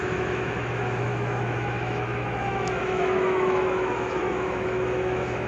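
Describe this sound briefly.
Floating crane's machinery running steadily while loading coal.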